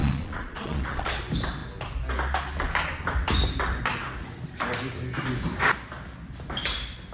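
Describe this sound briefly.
Table tennis rallies: the plastic ball clicking back and forth off the paddles and the table in quick runs of strokes, with short pauses between points.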